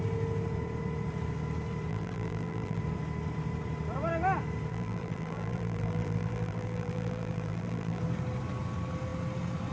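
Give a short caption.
A fire engine's engine running steadily while it drives the pump feeding the hose jet.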